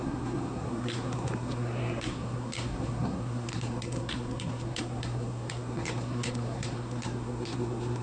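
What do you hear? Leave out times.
Small hair shears snipping through a wig's HD lace in a zigzag cut along the hairline: many quick, sharp snips at an irregular pace, over a steady low hum.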